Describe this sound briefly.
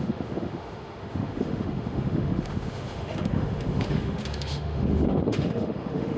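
Wind buffeting an outdoor microphone: a heavy, uneven low rumble that rises and falls in gusts, with a few faint clicks.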